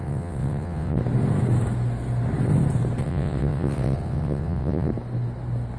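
A steady low hum, with several sharp taps and knocks scattered through it, two of them close together about five seconds in.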